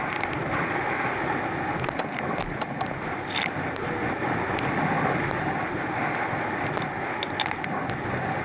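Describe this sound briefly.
A Thundercat inflatable racing boat running hard through swell: the outboard engine's steady drone under rushing wind and water, broken by frequent sharp irregular slaps and knocks as the hull bangs over the waves.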